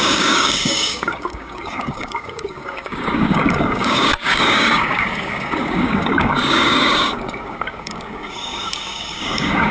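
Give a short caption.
A scuba diver's regulator heard underwater.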